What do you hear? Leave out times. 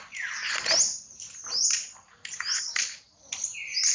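Birds chirping: a quick, continuous series of short, high notes that slide downward, with a few lower notes mixed in.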